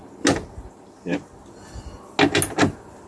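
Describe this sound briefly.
Irregular clicks, taps and rubbing from hands handling the foam sound-deadening skin and wiring against the inner steel panel of a BMW E90 rear door, with a few brief vocal sounds here and there.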